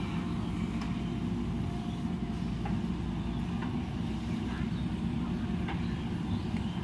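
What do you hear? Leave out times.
Diesel engine of a JCB 3DX backhoe loader running steadily under load as the rear bucket digs a trench, with scattered small clicks and knocks.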